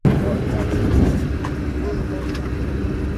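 A steady low vehicle rumble with indistinct voices, starting abruptly a moment in after silence.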